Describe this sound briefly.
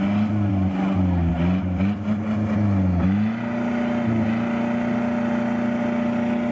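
Mahindra jeep engine revving up and down under load.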